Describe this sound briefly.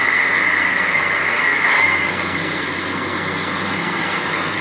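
Truck-mounted borewell drilling rig running steadily, its engine and machinery giving a continuous loud noise with a high steady whine on top.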